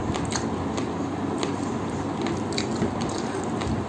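Eating by hand: fingers squishing rice and chicken curry together on a plate, along with chewing, heard close up as a run of scattered soft wet clicks.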